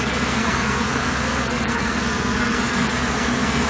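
A swarm of bees buzzing, a steady hum of many bees flying around a baited hive box and the bush where they are gathered.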